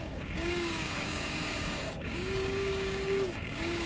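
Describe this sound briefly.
Huina 1593 RC excavator's small electric motors whining in short runs as the arm works.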